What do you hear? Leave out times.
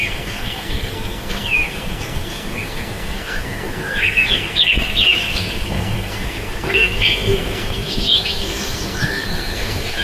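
Several small birds chirping and calling in short, quick notes throughout, over a steady low background hum, with a few sharp clicks.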